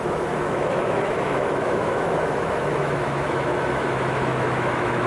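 Car engine running as the car comes slowly up the road behind a cyclist, a steady hum growing gradually louder as it approaches.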